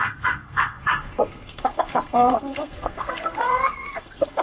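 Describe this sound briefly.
Chickens clucking in short, quick repeated calls.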